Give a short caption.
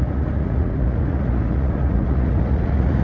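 Honda SP125's single-cylinder four-stroke engine running steadily at road speed, with wind rush on the microphone.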